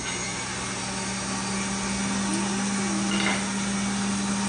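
Electric centrifugal juicer running, its motor giving a steady hum.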